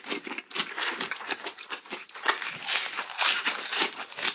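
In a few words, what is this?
chewing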